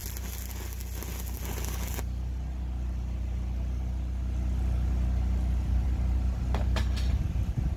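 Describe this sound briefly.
Angle grinder running on steel.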